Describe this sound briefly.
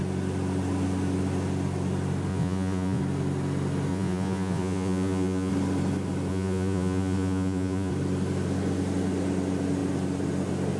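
Cockpit drone of a Cessna 404 Titan's twin turbocharged flat-six piston engines and propellers at cruise power, steady and loud.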